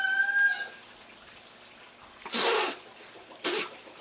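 A man spitting out a mouthful of prickly pear seeds: two forceful spits, the first about two and a half seconds in, the second about a second later. At the start a chicken gives one drawn-out call.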